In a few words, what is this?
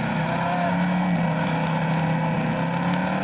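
car engine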